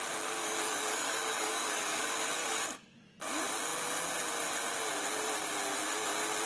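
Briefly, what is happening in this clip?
The electric motor of an old Hornby OO-gauge locomotive whirring as it spins the driving wheels against a Peco wheel-cleaning brush, with the brass wire brush scrubbing the wheel treads.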